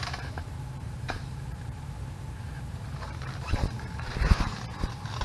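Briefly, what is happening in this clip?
Handheld camera handling noise, rustles and a few knocks in scattered bursts, with soft breathing, over a steady low hum.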